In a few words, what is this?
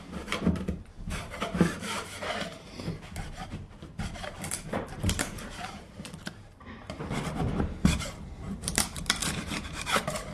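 scraper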